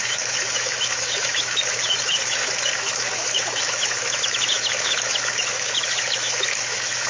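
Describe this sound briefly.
Young chicks peeping continually, many short high peeps over a steady hiss.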